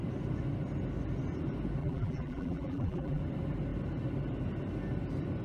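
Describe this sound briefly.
Steady cabin noise inside a Boeing 737-900 in flight: the CFM56 engines' hum and the rush of airflow, heaviest in the low range, with a few faint steady tones above it.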